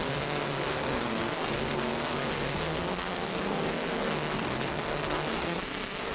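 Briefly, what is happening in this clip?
Small electric multicopter's motors and propellers running in flight, a steady hum whose pitch wanders up and down with throttle, with a few quick dips in pitch, over a constant hiss.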